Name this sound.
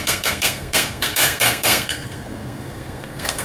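flour sifter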